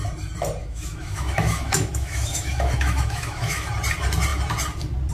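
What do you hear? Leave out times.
Kitchen utensils clinking and scraping against dishes during cooking work.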